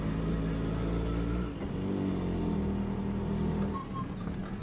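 Auto rickshaw's single-cylinder engine running as it drives, heard from inside the open cabin, its engine note changing about two seconds in.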